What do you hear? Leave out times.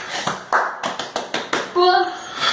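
Short snatches of a voice, broken up by sharp taps and clicks.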